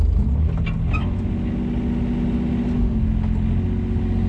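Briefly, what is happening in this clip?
Takeuchi TB125 mini excavator's diesel engine running under hydraulic load while digging.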